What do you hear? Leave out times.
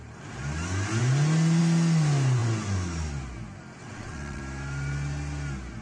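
Volkswagen turbocharged engine revved repeatedly while stationary: about seven blips rise and fall in pitch.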